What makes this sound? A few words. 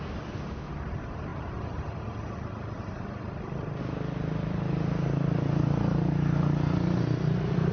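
engine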